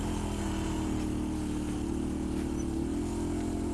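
Italika VX250 motorcycle engine running under way, heard from the rider's own bike with wind noise. Its pitch lifts just after the start, holds steady, then wavers briefly about three seconds in.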